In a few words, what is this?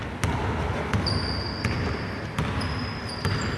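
basketball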